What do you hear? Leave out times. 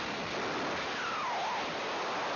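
Steady, loud rush of freefall air buffeting a helmet-mounted camera's microphone during a skydive.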